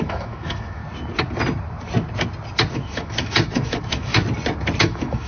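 Acura Integra door latch and lock mechanism, with its panel off, clicking as the lock is worked back and forth: a sharp click roughly every three-quarters of a second.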